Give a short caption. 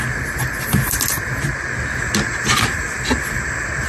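Irregular light clicks and rustles of trading cards being handled and slid into a clear plastic penny sleeve, a dozen or so small snaps of varying loudness over a faint steady hum.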